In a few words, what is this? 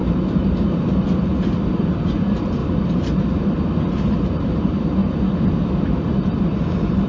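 airliner cabin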